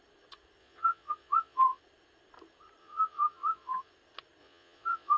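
A bird singing a phrase of four or five clear whistled notes, repeated three times about two seconds apart.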